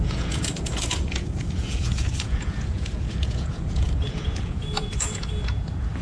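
Small clicks and rattles of gloved hands handling the carburetor bank of a Yamaha V-Star 1100 and its hoses while fitting it back between the cylinders, with a sharper click about five seconds in, over a steady low rumble.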